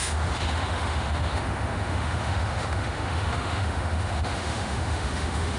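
A steady low rumble of vehicle noise.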